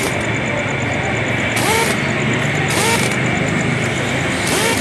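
Impact wrench tightening the crankcase screws on a motorcycle engine: four short bursts of the tool running, each with a quick rise and fall in pitch, over a steady shop hum.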